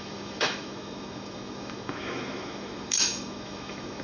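Small clicks from opening a plastic lip gloss tube and drawing out its applicator wand: a light click about half a second in, faint handling, then a sharper, louder click a little after three seconds in.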